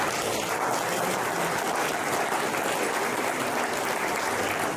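Audience applauding, a dense, steady clapping that breaks out all at once.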